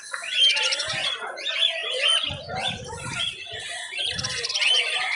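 A cage of Java sparrows chirping: many short, quick rising-and-falling notes, coming thickest about half a second in and again near the end.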